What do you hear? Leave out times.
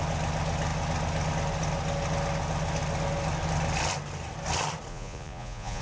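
383 stroker small-block Chevrolet V8 heard at its dual exhaust with full-length headers and Hooker turbo mufflers. It idles steadily.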